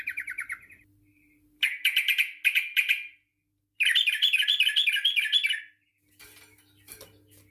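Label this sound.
bulbul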